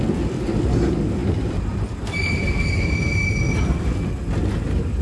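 Santa Teresa electric tram rumbling along its rails, heard from aboard the open car, with a high steady wheel squeal rising out of the rumble about two seconds in and lasting about a second and a half.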